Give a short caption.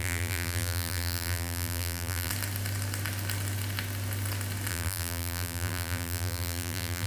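Small flames in foil-lined metal cups burning with a faint, steady sizzle and crackle, broken by scattered sharp clicks, over a steady low hum.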